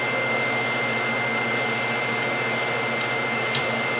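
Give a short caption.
Steady hum of running lab equipment and ventilation, with a constant high-pitched whine over a low electrical hum.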